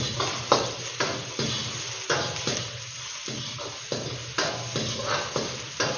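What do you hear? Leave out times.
Stir-frying in a wok: food sizzling in hot oil while a metal ladle scrapes and clanks against the wok in quick strokes.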